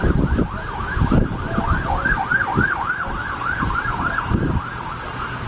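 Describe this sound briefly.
Emergency vehicle siren in a fast yelp.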